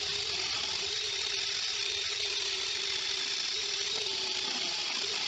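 Electric angle grinder running steadily with an abrasive disc pressed against flat steel bar, grinding the metal clean in preparation for welding: a constant motor whine under an even hiss of abrasion.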